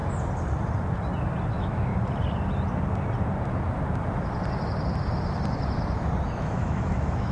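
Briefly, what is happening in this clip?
Steady low outdoor background rumble.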